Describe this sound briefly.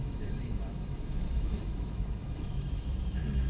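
Low, steady rumble of a car's engine and tyres heard from inside the cabin while driving in slow city traffic.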